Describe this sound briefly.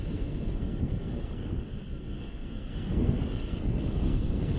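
Wind buffeting an action camera's microphone in paragliding flight.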